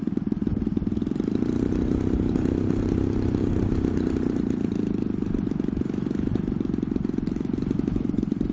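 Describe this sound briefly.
Engine of a 35% scale Sbach 342 radio-control aerobatic plane running on the ground with its propeller turning.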